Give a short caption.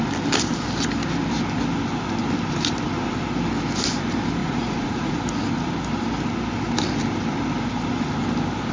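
Pen writing on paper: faint scratching with scattered sharp taps of the pen tip.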